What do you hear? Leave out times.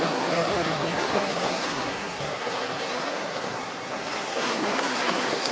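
Steady wash of waves and wind across the microphone.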